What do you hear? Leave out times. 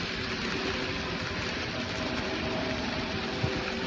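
N-scale model train running past.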